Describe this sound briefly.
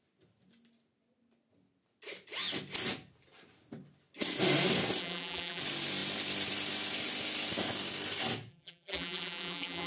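Catpower 4226 cordless impact wrench driving a long wood roof screw into a log. It runs in stop-start bursts.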